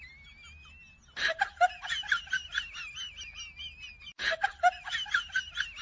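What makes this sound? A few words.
giggle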